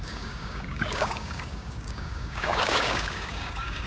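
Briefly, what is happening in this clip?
Wind rumbling on the microphone, with four brief rustles of leafy brush against the rod and clothing.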